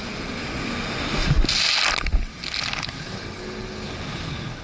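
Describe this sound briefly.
A jet ski's engine running at speed over choppy water, its pitch stepping up and down as the throttle changes, with the hull knocking and slapping on the chop. Three loud rushing bursts of spray and wind break through.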